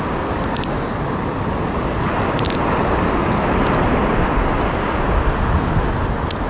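Steady wash of breaking surf and wind on the microphone, with a few faint high ticks.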